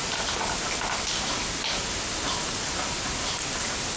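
Cat eating dry biscuits from a plastic bowl: irregular small crunches and clicks, the sharpest a little before halfway.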